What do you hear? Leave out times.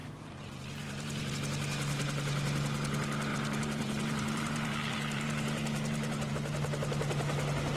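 Recorded helicopter sound played loudly through a Denon surround-sound system: rapid, even rotor chop over a steady engine hum.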